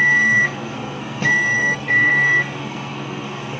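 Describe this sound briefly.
Sharp microwave oven beeping.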